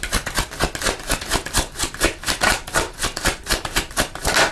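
A tarot deck shuffled by hand: a quick, dense run of soft card clicks and flicks, with one louder snap of the cards near the end.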